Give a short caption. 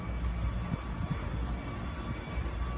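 Steady low rumble of a moving vehicle heard from inside its cabin, with a faint steady whine above it.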